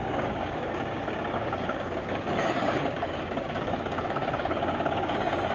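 Farm tractor's diesel engine running steadily with a fast, even beat as it drives off pulling a trailer.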